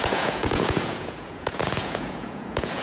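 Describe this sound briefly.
Fireworks display.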